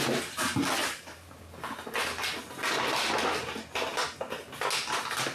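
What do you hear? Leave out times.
A few light clacks of a clear plastic display case being handled and set down.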